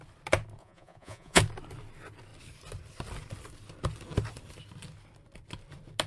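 Scissors snipping the clear plastic ties that hold plastic toy parts in a cardboard box, with handling of the box and parts. There are about six sharp, irregular clicks, the loudest about one and a half seconds in.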